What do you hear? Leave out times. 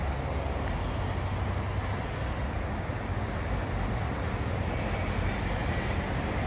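Steady road traffic noise with a low rumble, growing slightly louder along the way.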